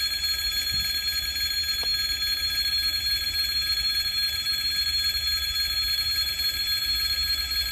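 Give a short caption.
Continuous bell-like ringing: several steady high tones held unbroken throughout, over a low, even rumble.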